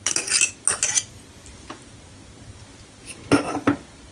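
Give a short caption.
Metal spoon scraping and tapping against a glass bowl while soft fruit is spooned in.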